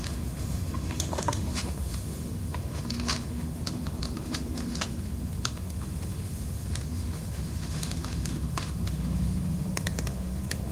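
Cats eating dry kibble from a bowl: irregular, sharp crunches and clicks of chewing, over a steady low hum.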